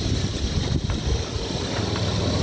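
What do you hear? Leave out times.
Wind rushing over the microphone of a camera carried on a moving bicycle.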